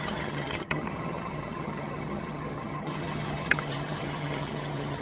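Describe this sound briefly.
Jet airliner passing low overhead, a steady engine noise with a low hum underneath.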